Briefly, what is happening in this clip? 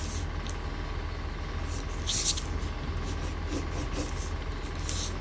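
White Prismacolor Premier colored pencil scratching over marker-coloured drawing paper in short shading strokes, over a steady low hum.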